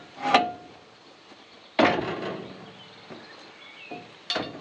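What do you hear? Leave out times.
Several metal clanks and knocks as a 4 mm mild-steel offcut table is handled and dropped into place on a sawbench frame.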